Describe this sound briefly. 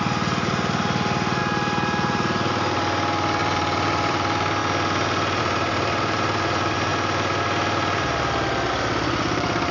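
VST Shakti 130DI power tiller's single-cylinder diesel engine running steadily.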